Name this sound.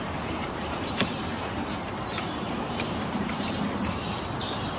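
birds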